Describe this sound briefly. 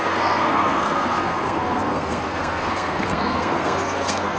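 Low-floor electric tram approaching slowly.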